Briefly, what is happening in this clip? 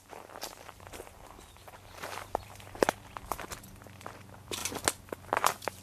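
Footsteps of a person walking over dry leaves and wood-chip mulch: uneven steps with sharp crackles, some much louder than others.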